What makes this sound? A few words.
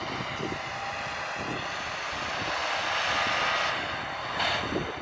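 SUV engine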